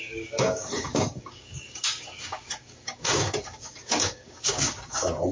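Irregular light clicks and knocks as electrical wires are handled and pushed into the sheet-metal wiring compartment of an electric baseboard heater.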